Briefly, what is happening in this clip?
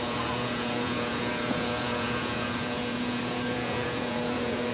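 A steady mechanical hum: a low drone holding one pitch over a general background of outdoor noise.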